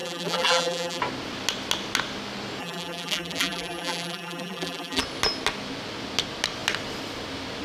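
Metal parts of a StuG III transmission clinking and tapping as they are handled: a brief scrape about half a second in, then a dozen or so sharp clinks in irregular pairs and threes.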